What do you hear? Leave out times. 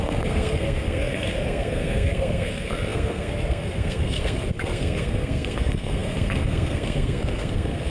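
Steady rush of wind over a helmet-mounted camera's microphone as a short-track speed skater glides at speed, a dense low rumble with a few faint clicks.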